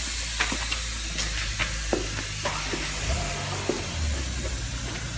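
Steady hiss of compressed natural gas flowing through a CNG fill nozzle and hose into a bus's gas tanks, over a low hum, with a few light clicks.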